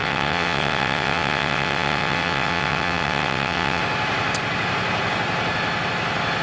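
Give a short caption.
Boom truck's engine running steadily, powering its hydraulic knuckle-boom crane as it lifts a load of roofing shingles.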